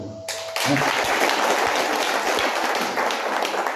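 Audience applauding: many people clapping, starting about half a second in and holding steady.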